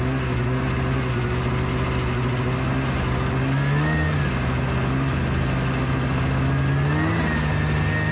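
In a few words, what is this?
snowmobile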